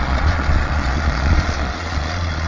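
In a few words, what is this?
tractor engine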